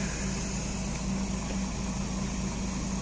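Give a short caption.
DAF 95 truck's diesel engine idling steadily.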